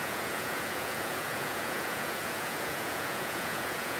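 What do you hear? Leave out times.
Torrential rain pouring down in a heavy downpour, a steady, even rushing hiss with no letup.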